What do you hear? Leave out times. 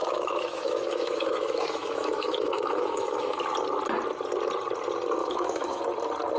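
Ginger-lemon liquid poured from a glass measuring jug through a stainless steel funnel strainer into a plastic bottle.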